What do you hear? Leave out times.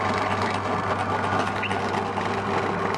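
Motor-driven meat grinder running steadily with a low hum, its auger crushing green bell peppers pressed down the hopper with a wooden pusher, with scattered small crackles throughout.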